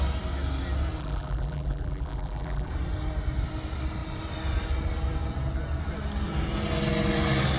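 Electric RC helicopter in flight, its motor and rotor blades making a steady whine over a low rumble, growing louder near the end as it comes closer.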